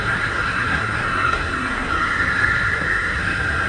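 Harley-Davidson Street 500's V-twin engine running steadily while riding, with wind and road noise; its pitch steps up slightly about two seconds in.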